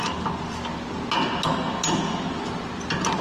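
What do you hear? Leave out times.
Irregular sharp metallic clicks and knocks of hand tools and parts being handled during work on an exhaust oxygen sensor, over a steady low hum.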